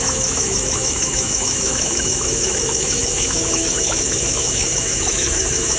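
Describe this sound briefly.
Creek water trickling steadily, with a high, fast-pulsing chirr over it.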